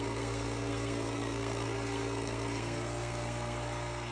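A DeVilbiss tracheostomy suction machine's vacuum pump running with a steady hum, just switched on and set to 100 on its gauge. Its tone shifts slightly about three seconds in.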